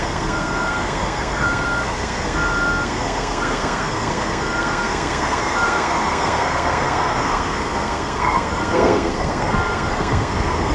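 A vehicle's reversing alarm beeps about once a second over steady traffic and engine noise, stops for a couple of seconds, then starts again.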